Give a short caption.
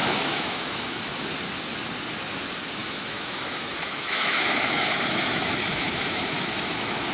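Ocean surf: waves breaking and washing in.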